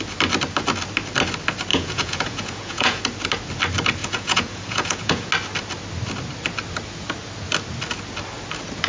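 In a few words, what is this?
soldering iron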